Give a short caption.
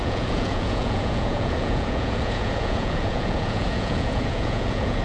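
Honda Africa Twin parallel-twin engine running at a steady cruise on a dirt road, mixed with steady wind rush on the microphone and tyre noise on the dirt surface.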